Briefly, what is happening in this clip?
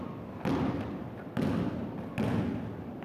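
Basketball being dribbled on a hardwood gym floor.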